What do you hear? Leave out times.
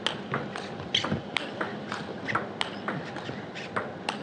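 A long table tennis rally.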